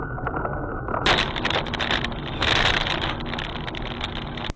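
Car engine and tyre noise inside the cabin, loud and steady. It grows brighter and harsher about a second in, then cuts off suddenly near the end.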